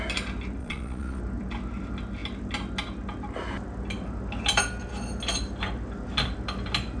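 Scattered metallic clinks and taps of nuts and mounting-bracket hardware being handled and fitted against a truck's rear axle, with a quick cluster of clinks about four and a half seconds in, over a low steady hum.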